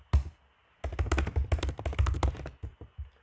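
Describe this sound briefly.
Typing on a computer keyboard: quick runs of clicking keystrokes.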